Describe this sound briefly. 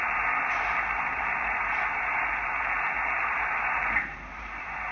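Steady band hiss from an Icom IC-7000 HF receiver tuned to 20-metre upper sideband with no one transmitting.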